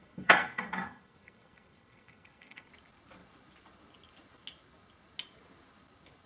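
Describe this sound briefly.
Steel hand tools and loose parts clinking and knocking on the metal housing of a milling machine as it is taken apart with a socket wrench and screwdriver: scattered separate clicks and clanks.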